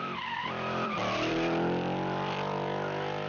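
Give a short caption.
BMW E36 cars drifting: the engine revs up and down hard while the rear tyres squeal and smoke through the corner.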